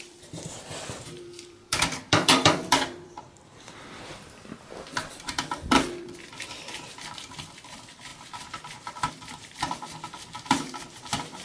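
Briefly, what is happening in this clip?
Screwdriver backing out the screws of a CPU heatsink and fan in a steel PC case: irregular clicks, scrapes and light metallic clinks, a few with a short ring.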